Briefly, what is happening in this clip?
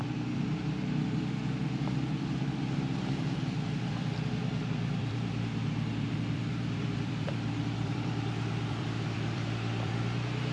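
Engines of off-road 4x4 trucks crawling slowly up a rutted dirt trail, a steady low drone.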